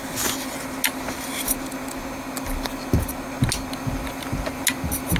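Small metal parts of an opened hard drive being handled: three sharp metallic clicks spread through, with a few soft low knocks, over a steady low hum.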